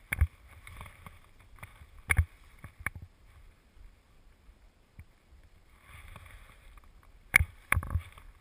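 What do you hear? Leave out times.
Steady low wind rumble on a body-worn camera's microphone.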